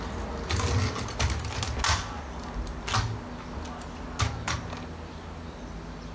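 Kick scooter clattering on asphalt: a series of sharp, uneven clacks, the loudest about two seconds in, over a low rumble in the first half.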